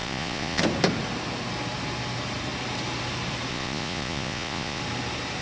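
Electric wing-flap motor of a light aircraft running as the flaps extend: a steady low hum for about three and a half seconds, after two sharp clicks about a second in.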